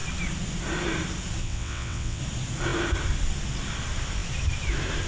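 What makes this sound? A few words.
outdoor ambience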